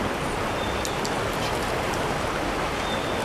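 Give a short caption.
Steady rush of a river running high and fast over riffles, with a couple of faint clicks.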